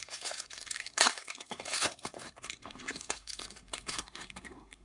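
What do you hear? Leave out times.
Foil wrapper of a Panini Unparalleled football card pack crinkling and tearing as it is pulled from the box and ripped open.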